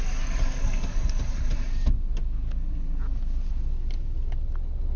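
Low rumble of a car running, heard from inside the cabin. The brighter outside road hiss drops away abruptly about two seconds in, leaving the rumble and a few faint clicks.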